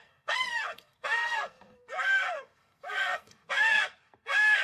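Nubian buck kid bleating loudly and repeatedly in distress, about seven cries in quick succession, each rising then falling in pitch, while its horn bud is being removed.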